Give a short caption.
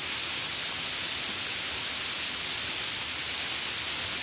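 Light rain falling as a steady, even hiss, with no separate drops standing out.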